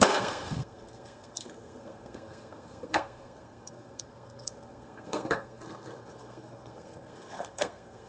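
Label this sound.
gunshot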